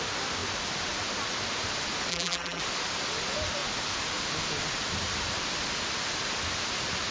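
Güzeldere Waterfall, a fall of about 120 m, pouring down steadily: a loud, even rush of water with no let-up.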